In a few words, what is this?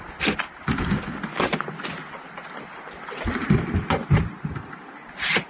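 knocks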